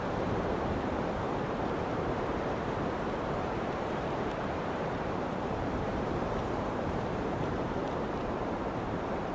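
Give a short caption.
Strong tropical storm wind rushing steadily, swelling slightly in gusts, with wind buffeting the microphone in a low rumble and surf mixed into the noise.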